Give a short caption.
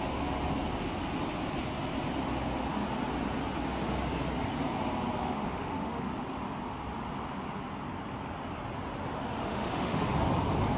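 Road traffic on a city street: cars, vans and trucks running and driving past.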